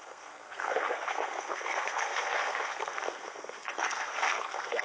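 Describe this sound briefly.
A hooked bass thrashing and splashing at the surface of shallow water as it is reeled in.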